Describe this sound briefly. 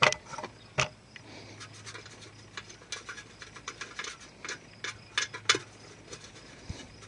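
Metal clicks and ticks of a nut being turned down by hand on the air cleaner's centre stud, clamping a full moon hubcap used as the air cleaner lid.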